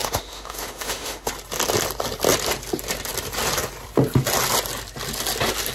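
White plastic mailer bag crinkling and rustling as it is handled and the box is pulled out of it, with a couple of sharp knocks about four seconds in.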